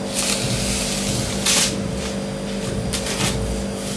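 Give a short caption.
Burmese kittens playing with a toy on a string on a tiled floor: scattered taps and scuffles of paws and the toy on the tiles.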